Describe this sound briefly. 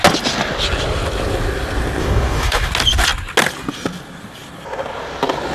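Skateboard on a concrete skatepark: wheels rolling with a low rumble, broken by a series of sharp wooden cracks as the tail pops and the board lands again after tricks.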